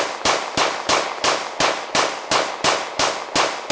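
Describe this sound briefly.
Glock 17 9mm pistol fired as fast as the trigger can be pulled from a 50-round drum magazine.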